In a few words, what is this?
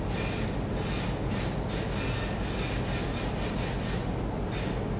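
ship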